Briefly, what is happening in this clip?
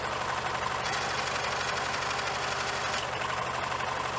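Massey Ferguson 210 tractor engine running steadily, turning the newly fitted crankshaft electric clutch and its belt and pulleys on their first test run.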